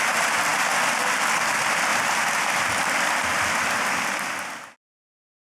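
Large audience applauding steadily, fading out about four seconds in.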